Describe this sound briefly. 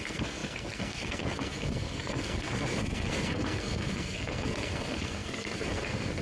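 Mountain bike descending a rough forest singletrack: wind rushing over the microphone and tyres rumbling over dirt and roots, with many sharp clicks and rattles from the bike as it hits bumps.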